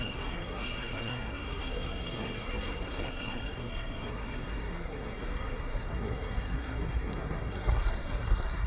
Tianjin Road, Shanghai - Walking on the street
Walking on the street, Binaural recording, Zoom H6+ Soundman OKM II
Shanghai, China, 7 December 2013, 13:18